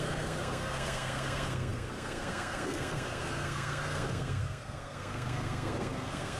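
Motorcycle engine running steadily under way, a constant low hum with a rushing noise over it.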